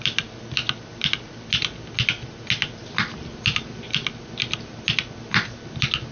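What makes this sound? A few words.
mechanical keyboard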